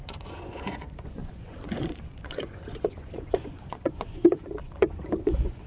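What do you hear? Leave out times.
Irregular clicks, knocks and rustles of squid-fishing gear (rod, spinning reel and line) being handled in a small wooden boat, over a low steady rumble of wind on the microphone.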